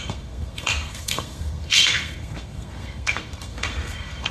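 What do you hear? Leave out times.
Irregular clicks and knocks of plastic strap wrenches gripping and turning the plastic housing of a MiniDos 10 dispenser as its bottom section is loosened.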